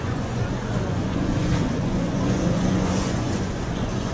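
Steady rumble of street traffic, a low engine hum under a constant wash of noise.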